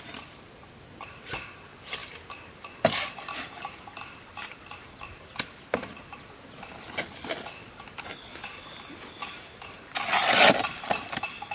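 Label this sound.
clinking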